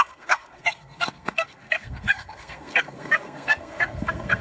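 A small dog yapping over and over, about three sharp barks a second, as it pulls hard on its leash.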